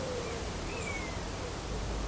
Tournedos-sur-Seine, France - Warbler
In a very quiet ambience, a warbler is singing and a dog is passing by on the pathway.